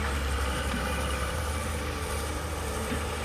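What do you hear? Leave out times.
Komatsu hydraulic excavator's diesel engine running steadily as it digs, with a higher whine that grows and fades as the arm works.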